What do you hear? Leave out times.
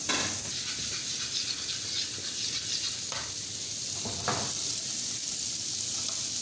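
Marinated chicken strips frying in oil in a nonstick pan: a steady high sizzle, with a few sharp clicks scattered through it.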